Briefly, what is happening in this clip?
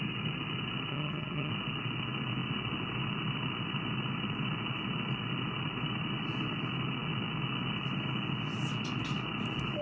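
SDRplay RSP2 software-defined radio receiver giving steady static hiss with faint steady whistles and no station audible.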